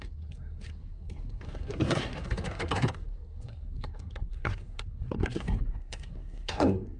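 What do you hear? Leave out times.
Knocks, rattles and clatter of a vehicle's built-in fridge door and its contents being handled while mud crabs are taken out, over a steady low rumble.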